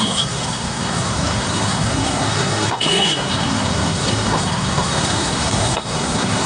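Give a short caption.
Takoyaki batter sizzling on a hot griddle, with scattered light clicks, over a steady low hum.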